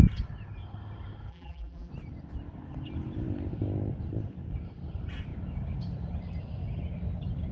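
Outdoor yard ambience: small birds chirping here and there over a steady low rumble, with two loud thumps at the start and a brief rising sound about three and a half seconds in.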